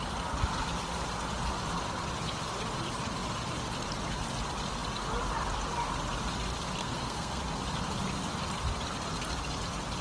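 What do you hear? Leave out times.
Steady background hiss and low rumble of outdoor ambience, with no distinct event standing out.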